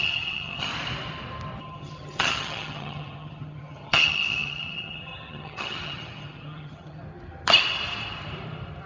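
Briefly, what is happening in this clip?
Metal baseball bat hitting baseballs.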